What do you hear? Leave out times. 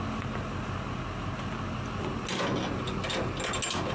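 Rollback tow truck's engine idling steadily.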